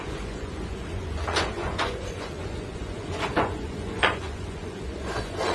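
Irregular sharp metal knocks and clanks at a workbench, about six in six seconds, some with a brief ring after them, as steel tubing and a bar are handled and struck while building a chopper bicycle frame.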